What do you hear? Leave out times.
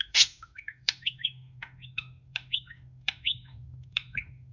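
Budgerigar warbling and chattering at its reflection in a toy mirror, a rapid unbroken stream of short chirps, squeaks and clicks.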